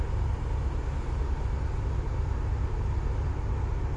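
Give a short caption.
Steady low rumble of a ferry under way heard from its open deck: wind buffeting the microphone over the hum of the ship's engines.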